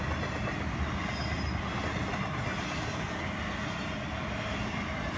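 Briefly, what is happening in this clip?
Florida East Coast Railway intermodal freight cars rolling past close by, a steady loud rumble and rattle of steel wheels on the rails that goes on without a break.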